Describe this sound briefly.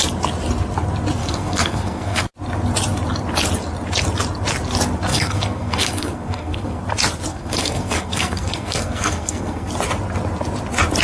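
Close-up biting and chewing of crispy fried chicken, with irregular sharp crunches over a faint steady hum.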